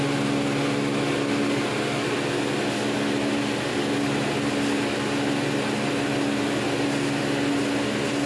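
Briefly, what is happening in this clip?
Steady mechanical hum: a constant low drone with an even hiss behind it, unchanging throughout.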